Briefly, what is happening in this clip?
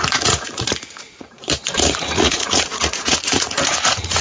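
Plastic wrapping being cut with a small pocket-knife blade and peeled off a cardboard parcel, crinkling and tearing in irregular crackles.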